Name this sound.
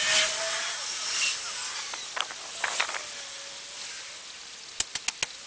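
ambience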